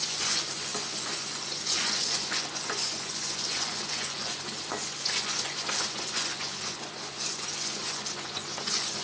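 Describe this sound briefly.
Cooked-down tomato thokku sizzling in oil in a pan as salt is stirred in with a spatula.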